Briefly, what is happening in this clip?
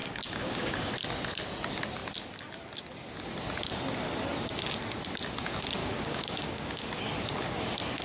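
Aerosol spray-paint can hissing as paint is sprayed onto poster board, over a steady background hiss with scattered sharp clicks.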